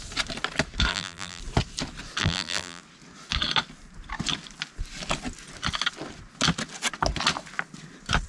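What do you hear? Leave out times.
Metal digging tools striking and scraping stony ground: irregular sharp clinks of steel on rock, with dirt and gravel scraped and shifted between the strokes.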